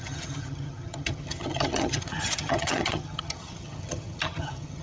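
Scattered clicks and knocks of the jet ski's plastic hull panels and compartment being handled, mostly between about one and three seconds in, over a steady low hum.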